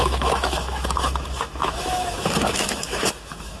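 Plastic packaging crinkling, with light clicks and knocks of plastic bottles and containers being picked up and shifted around in a box of cosmetics.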